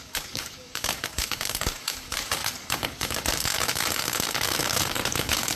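Ground-level consumer firework fountain popping and crackling rapidly and irregularly as it sprays sparks, thickening into a dense continuous crackle about three and a half seconds in.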